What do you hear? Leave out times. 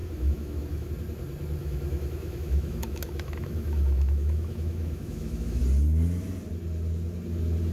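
Off-road 4x4 engine running at low revs with a steady rumble as the vehicle crawls a muddy dirt trail.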